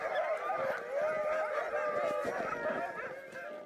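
A pack of Greenland sled dogs howling and yelping together, many wavering high voices overlapping in a continuous chorus that thins near the end.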